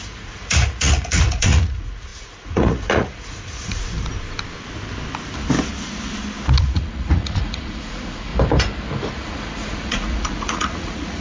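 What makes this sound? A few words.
metal tools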